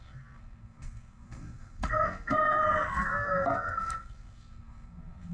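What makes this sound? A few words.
rooster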